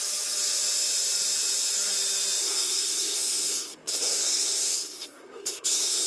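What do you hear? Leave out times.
Cordless drill boring holes in a white mahogany post with a spade bit, running in several runs with short stops.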